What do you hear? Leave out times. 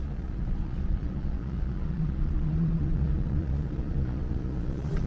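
Steady road-traffic rumble.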